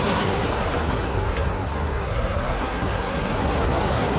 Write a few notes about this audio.
the waves, traffic sound, Sony PCM D50